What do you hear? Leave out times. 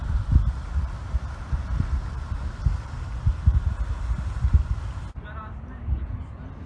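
Park ambience beside a duck pond.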